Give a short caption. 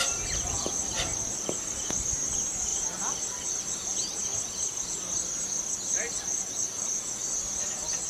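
Insects trilling steadily in a continuous high-pitched drone, over a low rumble with a few faint scattered clicks.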